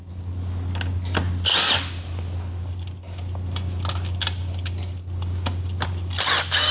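Milwaukee Fuel cordless driver backing out the screws of a transmission's shift-detent cover in short whining runs, one about one and a half seconds in and two more near the end, with small clicks of handling between them. A low steady hum sits underneath.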